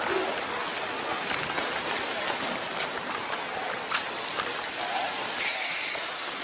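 Steady rushing, hissing noise of heavy rain and running water, with a few faint clicks near the middle.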